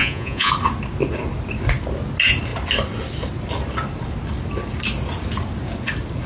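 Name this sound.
chewing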